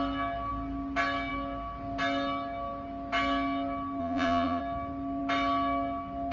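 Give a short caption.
A large bronze church bell, cast by the Silesian Bell Foundry in 1948, tolling.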